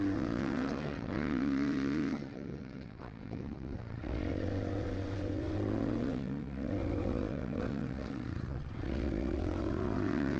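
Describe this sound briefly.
Dirt bike engine heard from the rider's helmet camera, revving up through the gears and easing off again and again, its pitch climbing and dropping.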